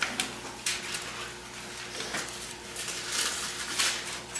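Pages of a Bible being leafed through and turned: several soft, short paper rustles and flicks at irregular intervals.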